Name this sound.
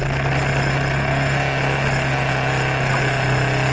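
scooter engine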